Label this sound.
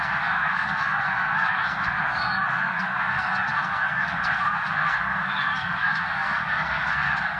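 goose flock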